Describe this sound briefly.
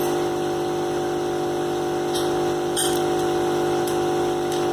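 Aquarium running: a steady hum with water bubbling from an air-driven sponge filter, and a few faint clicks.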